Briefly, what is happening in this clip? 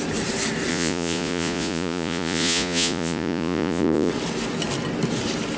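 Plastic-gloved hand rustling and working in a glass mixing bowl of eggs, palm sugar and pandan leaves.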